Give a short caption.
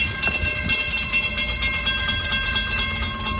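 Railroad grade-crossing warning bell ringing rapidly while an approaching freight train's horn sounds in steady held notes over a low rumble.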